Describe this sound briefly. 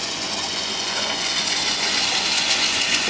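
A small geared mechanism whirring and clicking steadily, its pitch drifting slowly.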